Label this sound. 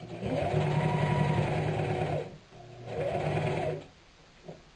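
sewing machine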